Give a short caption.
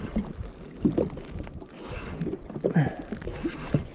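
Small waves slapping and lapping against the hull of a drifting jet ski, an irregular run of short knocks and splashes over a low wash of water and light wind.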